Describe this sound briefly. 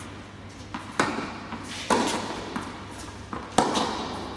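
Tennis ball struck back and forth by racquets in a baseline rally, each hit a sharp pop with a bounce on the court between, echoing in an indoor tennis hall.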